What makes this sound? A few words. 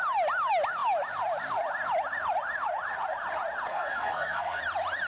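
police siren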